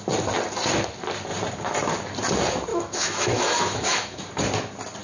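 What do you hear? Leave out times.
Irregular footsteps and shoe scuffs on a concrete floor, with knocks and rustling as a soft fabric bag is handled.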